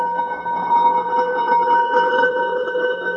Sound effects > Other
Metal on metal scrapping using a contact mic.
metal, scrapping, contact, mic